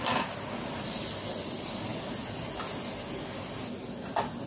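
Cassava pieces sizzling steadily in deep oil as they are lifted out, with a utensil click soon after the start and two more near the end.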